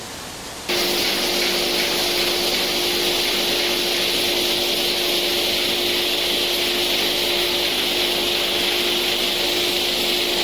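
Vibrating feeder carrying shredded aluminium can scrap: a steady machine hum with a dense hiss of metal flakes sliding. It sets in abruptly about half a second in, over a quieter steady hiss.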